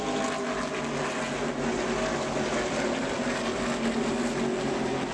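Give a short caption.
A pack of NASCAR Cup stock cars with V8 engines running at speed past the grandstand, many engines layered into one loud, steady sound.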